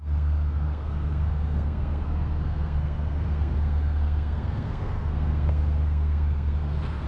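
Steady low rumble of city traffic noise, broken by a brief dropout just after the start.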